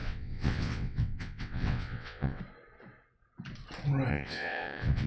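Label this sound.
handling noise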